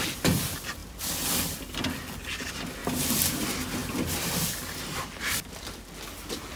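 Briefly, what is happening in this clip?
Hands digging into loose wood-shavings bedding and working the stem of a small evergreen tree into it: irregular rustling and crunching of the shavings.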